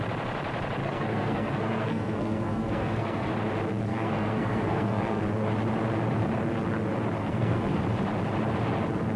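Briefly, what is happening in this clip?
Propeller aircraft engines droning steadily, with a few brief dips, heard through the narrow, muffled sound of an old film soundtrack.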